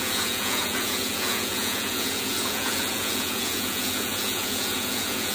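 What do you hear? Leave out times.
Reliant 16-inch wood bandsaw with a 1½ hp single-phase motor running with no cut, a steady loud drone and hiss from the motor, wheels and blade.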